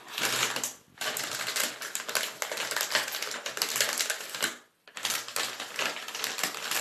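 A snack bag crinkling as it is handled: a dense run of rapid crackles that breaks off briefly about half a second in and again around four and a half seconds in.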